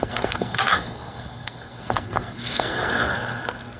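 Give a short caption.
Workbench handling noise: sharp clicks and light knocks of a pump-action .22 rifle and a screwdriver being picked up and set down on a rubber bench mat, with soft rustling between.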